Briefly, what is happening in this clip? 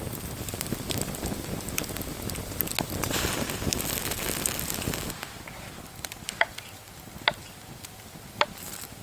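Campfire crackling with a couple of sharp pops.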